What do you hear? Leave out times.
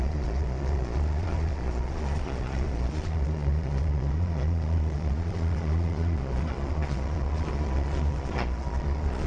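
Volvo B7TL double-decker bus heard from inside the saloon on the move, its six-cylinder diesel working hard with the engine note rising and falling, and the body and fittings rattling and knocking throughout.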